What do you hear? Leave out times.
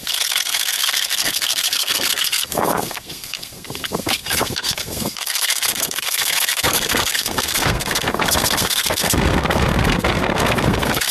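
Wind rumbling on the microphone.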